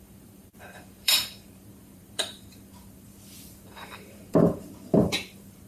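A fork clinking against a plate and the Thermomix's steel mixing bowl as grated cheese is scraped in: a few light separate clinks. Then two louder knocks of dishes being set down, about four and a half seconds in.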